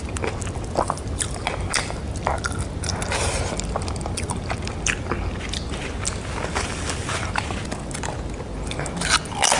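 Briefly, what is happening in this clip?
Close-miked biting and chewing of crisp-fried birria tacos: irregular crunching and crackling of the fried tortilla.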